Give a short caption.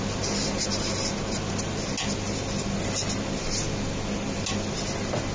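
Fingers handling and turning a champagne cork: faint rubbing with a few scattered light clicks, over a faint steady low hum.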